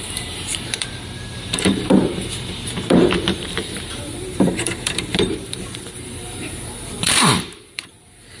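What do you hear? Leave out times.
Metal parts and tools handled on a workbench: scattered light clinks and knocks.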